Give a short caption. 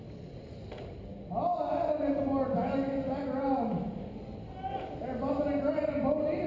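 Motors of several 1/10-scale electric World GT on-road RC cars whining, the pitch rising and falling as the pack accelerates and brakes around the track.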